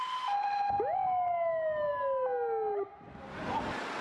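Emergency sirens: a two-tone hi-lo siren alternating, joined about a second in by a wailing siren that rises sharply and then slowly falls. Both stop abruptly about three seconds in, leaving wind and road noise from the moving motorcycle.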